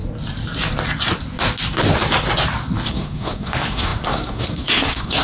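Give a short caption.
Homemade borax slime being stretched and squeezed by hand, giving irregular sticky clicks and crackles as it pulls apart and folds.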